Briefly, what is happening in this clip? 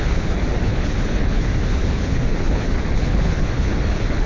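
Steady low rumbling noise throughout.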